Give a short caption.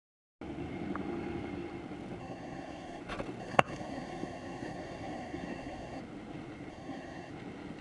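Silence.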